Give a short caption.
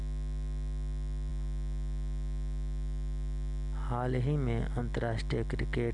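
Steady electrical mains hum: a loud, low buzz with a ladder of overtones.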